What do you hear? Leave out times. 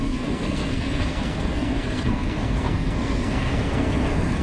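Mountain bike riding at speed over rough ground: steady rumble and rattle of tyres and bike with wind rushing on the microphone.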